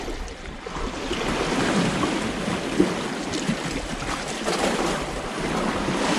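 Sea washing against rocks with wind buffeting the microphone, and one short sharp click a little over two and a half seconds in.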